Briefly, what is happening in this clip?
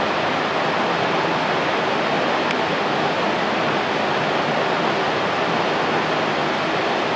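Athirappilly Falls, a large waterfall in full flow, making a steady, even rush of falling water.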